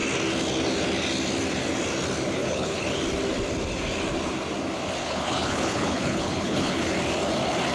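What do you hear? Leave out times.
De Havilland Canada Dash 8-400 turboprop taxiing, its engines and propellers running.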